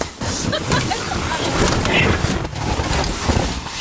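Inflatable boat being pushed and crammed into a car's cabin: its tubes rub and scrape against the seats and trim, with short knocks throughout as someone climbs in beside it.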